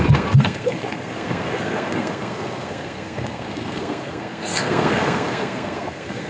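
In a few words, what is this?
boat engine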